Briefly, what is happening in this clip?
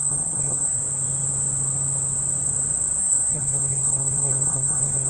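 Steady, unbroken high-pitched drone of insects singing.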